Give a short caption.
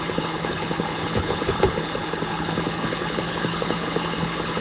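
KitchenAid stand mixer running steadily, beating cream-cheese cheesecake filling in its bowl.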